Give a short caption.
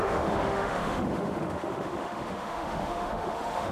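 Steady highway driving noise of cars at speed, heard from a moving car pacing a Pagani Huayra.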